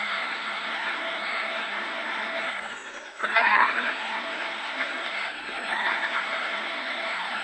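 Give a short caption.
Volkswagen Golf Mk2 rally car's engine, heard from inside the cabin, running hard at high revs.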